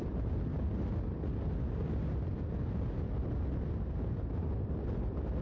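Loud, steady wind rumble on the microphone of a camera on a moving motorcycle riding in strong wind.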